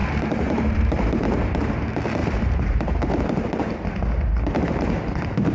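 Fireworks display going off: a dense, continuous run of crackling and popping reports, many a second, over a low rumble.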